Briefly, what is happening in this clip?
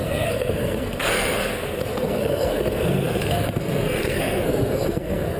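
Skateboards rolling on a mini ramp, with repeated knocks and clacks of board pops, landings and coping hits, over indistinct voices of onlookers.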